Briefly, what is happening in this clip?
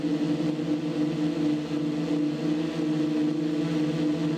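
Small engine running steadily at an almost constant pitch, a continuous buzzing drone with only a slight waver.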